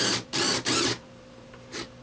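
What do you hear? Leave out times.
Cordless electric screwdriver driving screws into the back plate of a Beaver vending mechanism.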